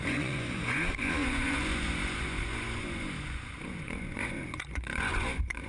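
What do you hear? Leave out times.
Motocross dirt bike engine revving up and down over and over as it is ridden hard around the track, with scattered knocks and clatter from bumps and landings.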